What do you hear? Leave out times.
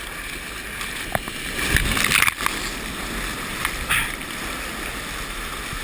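Seawater rushing and sloshing around a surfboard being paddled through whitewater, with sharp splashes.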